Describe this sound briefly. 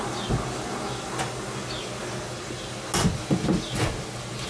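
Demolition of an old wooden porch roof with a pry bar: irregular knocks, scrapes and cracking of old boards.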